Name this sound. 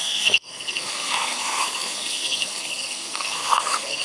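insects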